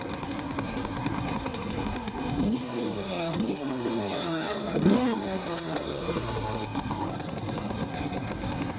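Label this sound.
motorcycle engine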